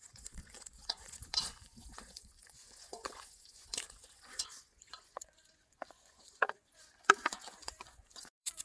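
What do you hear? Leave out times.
Food-handling sounds while cooking.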